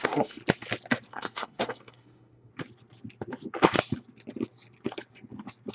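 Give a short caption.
Plastic wrapping crinkling and a cardboard trading-card box being torn open and handled, giving irregular crackles and rustles.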